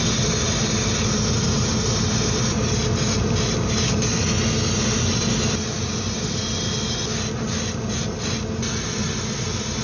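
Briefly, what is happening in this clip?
Gravity-feed airbrush spraying lacquer surfacer onto small model-kit parts: a steady hiss of air and paint, over a steady low motor hum.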